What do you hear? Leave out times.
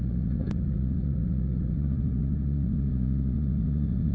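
Case backhoe loader's diesel engine running steadily at working speed, heard close up from the operator's seat while the backhoe digs.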